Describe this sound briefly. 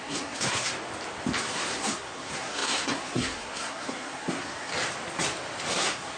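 Footsteps and scuffs on the wooden floor of an empty cabin: about a dozen irregular knocks and scrapes over a steady background hiss.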